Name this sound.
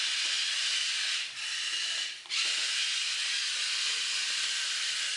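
toy excavator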